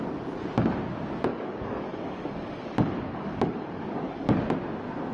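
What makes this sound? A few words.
fireworks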